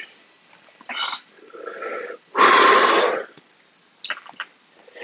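A man breathing hard, with several noisy breaths in and out through the mouth; the longest and loudest comes about three seconds in. He is breathing through the burn of a superhot Dorset Naga chili pepper.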